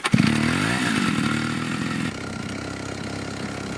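Small two-stroke chainsaw engine of a homemade snowmobile running loudly, revving with its pitch dipping and rising again in the first couple of seconds, then running at a steadier speed.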